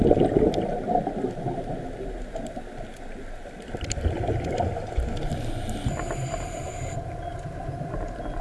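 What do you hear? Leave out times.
Underwater scuba-diving audio.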